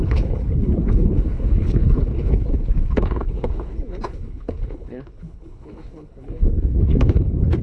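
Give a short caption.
Wind buffeting the camera microphone as a loud, steady low rumble, with scattered light knocks and clicks from the boat.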